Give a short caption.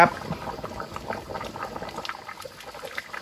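Coconut-milk curry simmering in a wok: faint, steady bubbling with scattered small pops.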